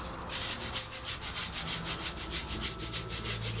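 Mountain sand (yamazuna) bonsai soil being shaken in a round stainless steel sieve, grit rattling and scraping over the mesh in a fast even rhythm of about six or seven shakes a second, starting about half a second in. The shaking sifts the fine dust out of the sand.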